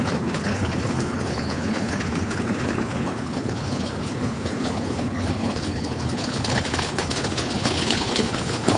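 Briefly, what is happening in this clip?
Amtrak California bilevel passenger cars rolling past and pulling away: a steady low rumble with faint wheel clicks that slowly fades.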